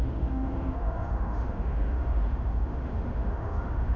Berlin Bürknerstr., backyard window - Mayday sounds in the yard
sounds of mayday 2015 heard in my backyard
(Sony PCM D50, Primo EM172)